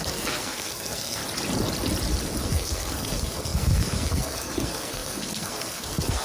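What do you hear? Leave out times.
Water flowing steadily through a narrow roadside snow-melting channel, with a few dull low thumps mixed in.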